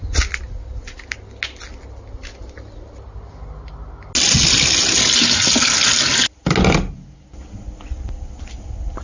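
Tap water running hard into a sink onto a pile of paint brushes for about two seconds, cutting off suddenly. A short, louder burst follows straight after, and a few faint clicks come before it.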